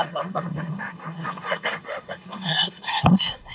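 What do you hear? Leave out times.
High-pitched monkey-like hooting calls, most likely a person imitating a monkey: one long call.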